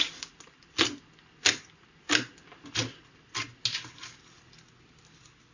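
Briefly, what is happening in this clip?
Thick slime being squeezed and kneaded by hand, giving a run of crackles and pops.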